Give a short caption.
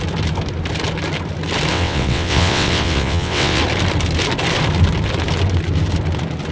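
Heavy rain beating on a car's roof and windshield, heard from inside the moving car, over a steady low rumble from the car and its tyres on the wet road.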